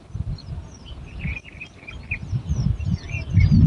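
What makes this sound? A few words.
bird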